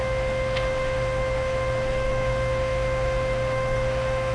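Steady electrical hum with a constant high whine over faint background hiss, and one faint click about half a second in.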